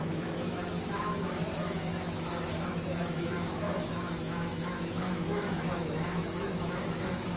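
Mortar spray gun hissing steadily as compressed air blasts wet mortar onto a brick wall, over a steady machine hum.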